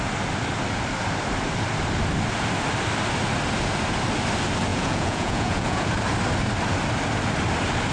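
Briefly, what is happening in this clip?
Steady rushing noise of wind and water around a moving boat at sea. It is an even hiss with no clear engine tone.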